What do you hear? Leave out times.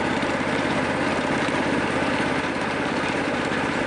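Small engine of a miniature railway locomotive running steadily as the train travels along the track.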